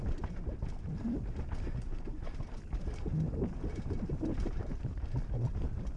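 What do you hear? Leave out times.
Mountain bike descending a rough dirt singletrack at speed: heavy wind buffeting on the camera microphone over tyre rumble, with frequent short rattles and knocks as the bike hits bumps and roots.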